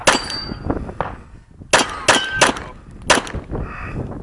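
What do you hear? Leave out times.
Glock 34 9mm pistol firing a fast string of shots, many in quick pairs, at steel targets; hits on the steel plates ring out in a metallic clang after the shots.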